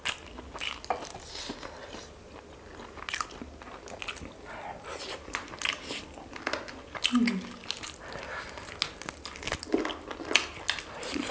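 Close-miked eating of crispy fried chicken wings: many short, sharp crunches from bites, with chewing and mouth sounds in between.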